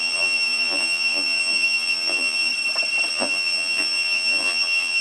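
Steady high-pitched insect drone from the forest, holding one even pitch with a fainter higher overtone. Faint short sounds come now and then under it.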